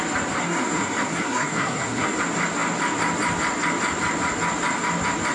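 A steady background hum and hiss from a running machine, with an even pulse about five times a second and a few faint steady tones.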